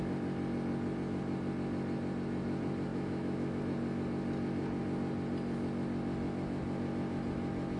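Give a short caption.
Milling machine's motor running at a steady speed, an even hum with no cutting or knocks.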